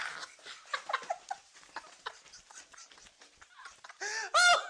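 A man and a woman laughing and shrieking, in short pitch-bending bursts, with the loudest run of high laughs near the end.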